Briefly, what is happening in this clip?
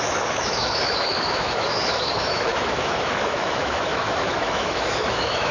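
Shallow river water flowing and rippling steadily, with scattered short high chirps above it.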